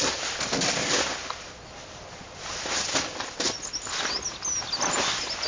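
Boots scuffing and crunching on gravel in irregular bursts, with a few sharp clicks. Small birds chirp in the background several times in the second half.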